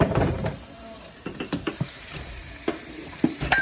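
Tap water running in a steady hiss into a plastic basin as peeled potatoes are washed and handled, with a loud clatter near the start and scattered knocks after it.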